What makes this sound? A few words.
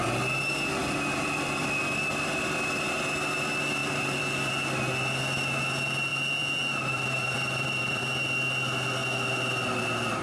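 truck engine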